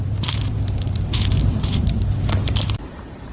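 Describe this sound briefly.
A cat playing with a wand toy on a woven rug.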